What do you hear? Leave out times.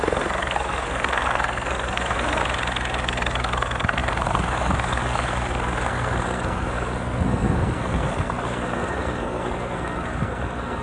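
Bell 430 twin-turbine helicopter lifting off and flying away.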